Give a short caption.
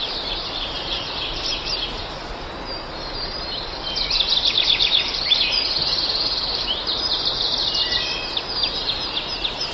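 Many small birds chirping and twittering together in a dense, continuous chorus of quick high calls that swells and fades in patches.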